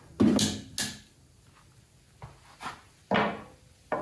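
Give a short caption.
Tools being handled on a wooden workbench: a string of sharp knocks and clunks.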